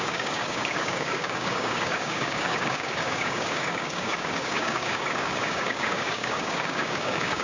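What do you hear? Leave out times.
Heavy downpour on clay-tiled roofs, with rainwater pouring off the eaves in streams: a loud, steady, dense hiss of rain that holds unchanged.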